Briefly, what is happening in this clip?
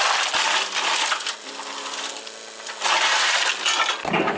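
A load of rubble stone slides out of a tipper lorry's raised bed and clatters onto the pile, a dense rattle of rock striking rock.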